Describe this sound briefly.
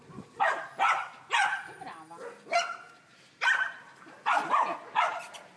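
Dogs barking in short, sharp barks, some single and some in quick runs.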